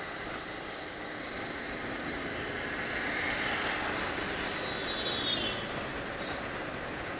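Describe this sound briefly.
Motorcycle riding through town traffic.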